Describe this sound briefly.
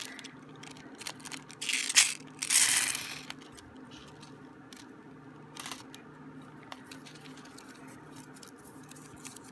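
Small plastic zip bag of beads and a paper label strip being handled and crinkled.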